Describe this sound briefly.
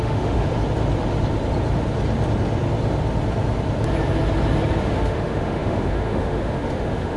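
Semi-truck cruising at highway speed, heard from inside the cab: a steady low drone of engine and road noise.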